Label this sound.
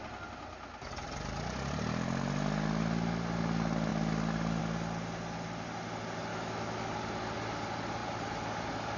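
tractor engine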